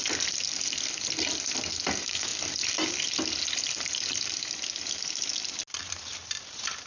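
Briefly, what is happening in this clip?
Potato bites deep-frying in hot oil in a metal pot: a steady crackling sizzle. A spoon stirring them scrapes and knocks against the pot now and then.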